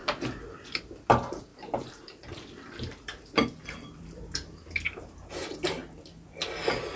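Wet, sticky sounds of noodles in black-bean sauce being stirred and eaten with chopsticks and a wooden spoon, with scattered light clicks of the utensils against the bowls.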